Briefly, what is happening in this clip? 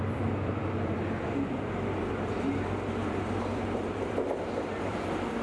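High Speed Train with a Class 43 diesel power car moving past on the platform road.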